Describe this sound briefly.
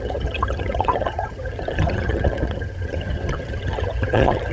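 Underwater sound through a GoPro's waterproof housing: a muffled low rumble of moving water.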